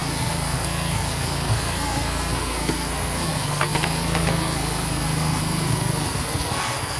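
A low, steady engine-like drone, with a few faint short chirps around the middle.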